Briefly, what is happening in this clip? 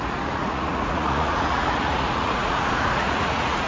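Road traffic going by.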